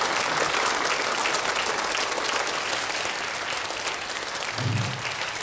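Audience applauding: many hands clapping together in a dense patter that slowly dies away.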